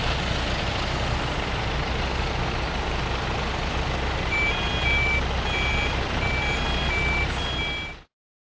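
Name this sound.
fire truck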